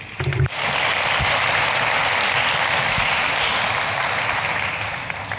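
Theatre audience applauding: the clapping comes in about half a second in and slowly dies away.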